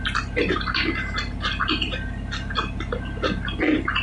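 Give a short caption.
Close-miked chewing by a person eating: many small, irregular wet mouth clicks.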